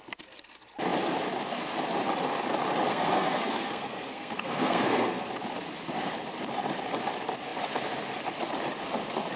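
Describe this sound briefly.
Steady rushing noise of a moving dog sled, its runners sliding over snow with wind on the microphone.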